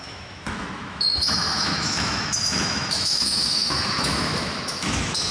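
A basketball is being dribbled on a hardwood gym floor, with repeated sharp bounces. From about half a second in, sneaker soles squeal on the court, changing pitch as the players cut and stop.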